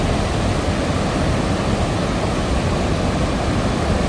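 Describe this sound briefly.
A huge volume of floodwater pouring from a dam's open spillway gates and churning below in a steady, unbroken roar, heaviest in the low end.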